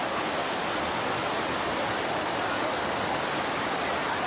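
Shallow rocky stream flowing over and between boulders: a steady, even wash of running water.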